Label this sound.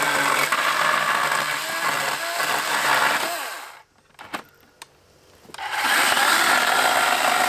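chainsaw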